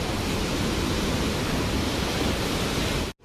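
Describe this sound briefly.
A flood-swollen river in spate rushing over submerged rocks, a steady even wash of water noise.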